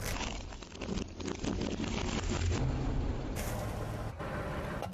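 A car tyre crushing a plastic jar of small blue beads on asphalt: a run of sharp cracks and clicks as the plastic breaks and the beads scatter, over the low steady hum of the car.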